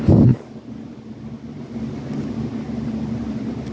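Steady low room hum, with one short loud thump about a third of a second in.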